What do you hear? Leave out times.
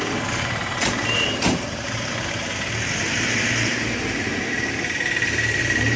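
Street traffic: motor vehicle engines running and passing on the road.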